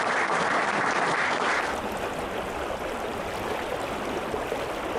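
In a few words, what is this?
applause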